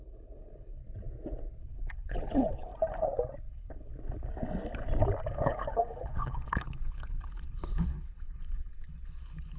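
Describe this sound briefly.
Water gurgling and sloshing around a camera moving through a river while diving, over a steady low rumble. Busier churning comes in two stretches, with a few sharp knocks.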